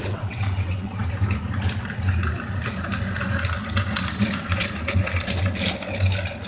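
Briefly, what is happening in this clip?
Battery-powered Plarail-style toy freight train running on plastic track: a steady motor whir with wheels rattling over the track joints, swelling and fading as the train circles the loop.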